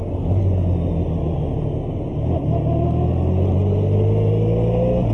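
Honda VFR1200F's V4 engine running as the motorcycle rides along, heard from a camera on the bike. About two and a half seconds in its pitch rises steadily as the bike accelerates, then drops sharply near the end.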